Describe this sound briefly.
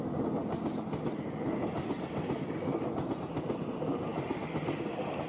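Battery-powered toy trains rattling and clattering along plastic track, the wagons' wheels and the motors loud and close.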